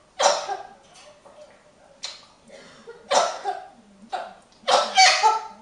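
African grey parrot giving a series of about six short, harsh mimicked noises, roughly a second apart, with the loudest near the start and at the end.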